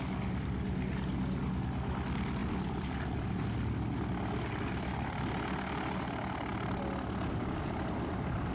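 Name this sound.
aircraft engine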